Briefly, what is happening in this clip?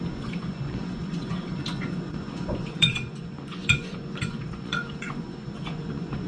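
Forks and a spoon clinking and scraping on ceramic dinner plates as two people eat, with scattered light clinks and a few sharper ones.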